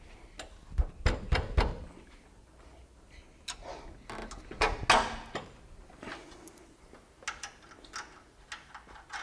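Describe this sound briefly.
Hand tools and steel hardware clicking and clinking at irregular intervals as bolts are fitted and tightened on a truck frame's coilover shock mounts, with a few louder metal knocks.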